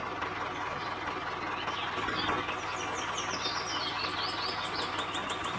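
A small motor running steadily as the toy tractor drives, with high chirps over it from about one and a half seconds in and a rising whine near the end.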